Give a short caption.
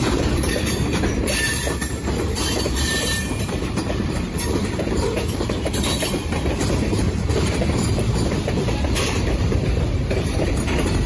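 Freight train's tank cars and covered hopper cars rolling past close by: a steady rumble with the clacking of steel wheels on the rails.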